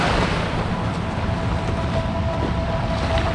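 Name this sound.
wind and waves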